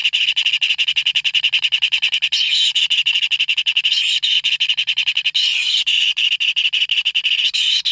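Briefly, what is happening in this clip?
Kingfisher nestlings begging for food, a loud, continuous rasping buzz made of very rapid pulses that never lets up.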